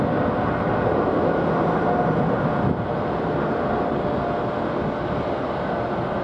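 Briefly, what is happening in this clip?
Boeing 777 jet engines at takeoff thrust, a loud steady roar as the airliner rolls and lifts off.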